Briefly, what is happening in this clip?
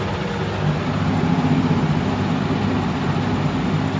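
Steady low machine hum.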